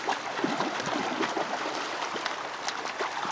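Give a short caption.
Shallow creek running over a stony bed, a steady rush of water. Splashes and a few sharp clicks from a dog wading and pawing at the stones cut through it.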